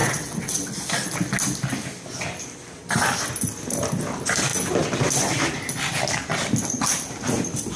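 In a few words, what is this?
dogs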